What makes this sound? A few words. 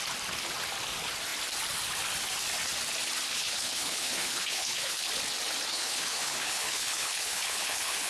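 garden waterfall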